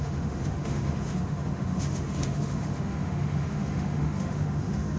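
A car's engine running steadily with tyre and road noise, heard from inside the cabin while driving.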